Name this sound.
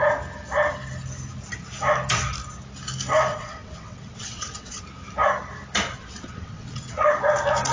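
animal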